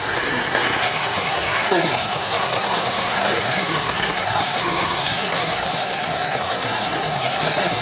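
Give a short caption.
An engine running steadily, with people talking in the background.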